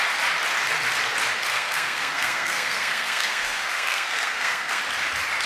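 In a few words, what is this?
audience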